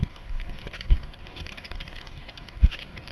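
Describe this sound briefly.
Footsteps crunching on a gritty rock trail with the rub and crackle of a handled action camera, a steady patter of small clicks.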